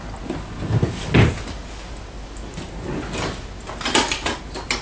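Handling knocks and clicks from a butane gas soldering iron being picked up and moved on a felt work mat, the loudest knock about one and a half seconds in, with a few lighter clicks later.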